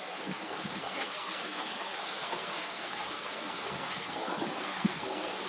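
Steady rushing of gusty wind, with a few short low thumps of wind buffeting the microphone, the sharpest about four and a half seconds in.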